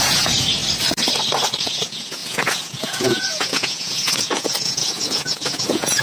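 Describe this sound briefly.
Scattered light clicks and knocks of hands working the plastic body panels of a Yamaha NMAX scooter while a side cover is being removed.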